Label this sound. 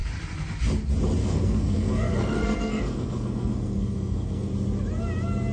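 car engine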